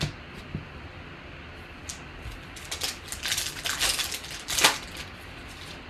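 Foil wrapper of a 2018 Panini Contenders basketball card pack crinkling and tearing as it is ripped open by hand. There are a few light rustles first, then a dense cluster of crackling about three seconds in, loudest just before five seconds.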